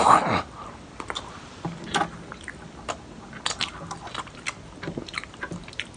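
Close-up chewing and biting: scattered short, crisp clicks and crunches of food in the mouth, with a brief louder burst at the very start.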